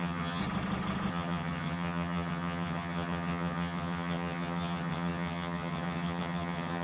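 A large engine idling steadily with an even, fast throb.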